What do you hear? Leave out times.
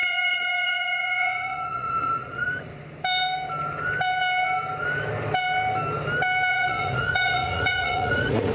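Diesel locomotive air horn (GM 64-1125-5) sounding one steady note.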